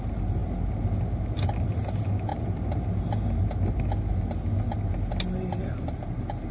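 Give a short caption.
Road noise inside a moving car's cabin: a steady low rumble of engine and tyres, with a few light clicks.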